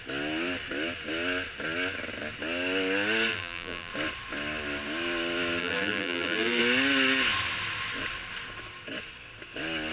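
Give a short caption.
Beta Xtrainer two-stroke dirt bike engine under way on a trail, revving up and down over and over with the throttle.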